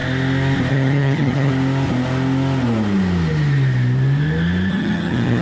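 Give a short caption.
Holden VN Commodore wagon's 3.8-litre Buick V6 doing a burnout on a line lock, the rear tyres spinning and squealing.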